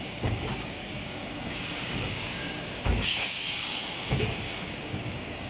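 Extrusion blow molding machine cycling: a hiss of compressed air starts about one and a half seconds in and is sharpest around halfway through, with a few low thuds from the moving mold carriage and clamp over steady machine noise.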